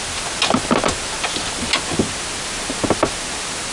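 Scattered small clicks and taps, a few in quick pairs, from hands working on car stereo wiring and its connectors.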